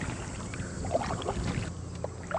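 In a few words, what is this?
canoe paddle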